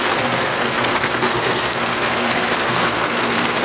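Steady hiss of rain, with water running off the edge of a gutter in front of the downspout instead of into it.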